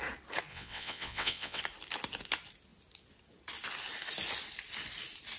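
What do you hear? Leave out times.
Thick slime squeezed and stirred by hand in a glass bowl: wet squishing with sticky clicks and crackles.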